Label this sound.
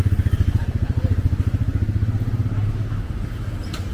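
motorcycle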